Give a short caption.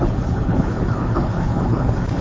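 Fishing boat's engine running steadily, a low drone with water noise over it.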